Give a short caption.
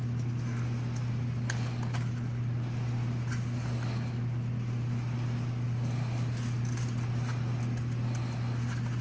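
Scissors snipping through paper in scattered short cuts, faint beneath a steady low hum.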